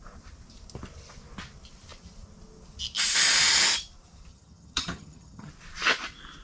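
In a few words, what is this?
spray hiss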